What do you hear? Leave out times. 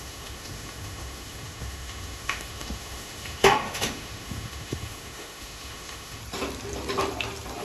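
Chopped red onion sizzling steadily as it fries in hot oil in a pan.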